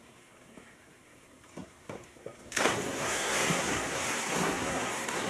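Swimming-pool water splashing as people jump in one after another from a diving board: quiet at first with a couple of small knocks, then a sudden loud splash about three seconds in, followed by continuous splashing and churning water.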